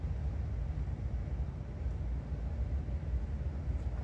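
Steady low rumble with a faint hiss and no distinct events.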